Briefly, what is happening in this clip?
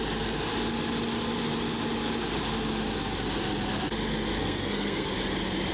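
Fire engine's diesel running steadily at the fire scene, a continuous engine drone whose pitch wavers slightly.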